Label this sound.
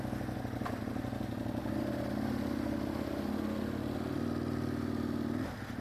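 motorcycle engine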